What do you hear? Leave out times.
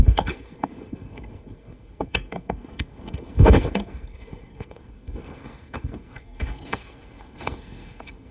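Plastic housing and cover of an EST Genesis ceiling-mount speaker strobe being handled and fitted back together: scattered clicks, knocks and rubbing.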